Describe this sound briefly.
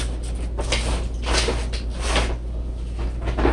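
Brown kraft packing paper rustling and a steel cart part being handled as it is lifted from the box and set down, heard as a series of short rustling and scraping noises.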